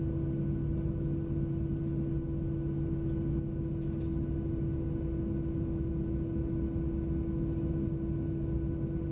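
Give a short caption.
Cabin noise of a Boeing 737-700 on the ground, its CFM56 engines idling: a steady rumble and hum with a few held tones.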